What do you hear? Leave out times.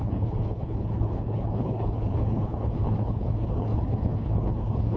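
Deutz-Fahr Agrotron 115 MK3 tractor's 4.8-litre Deutz BF6M 1012 EC six-cylinder diesel running steadily at road speed, with a constant low drone.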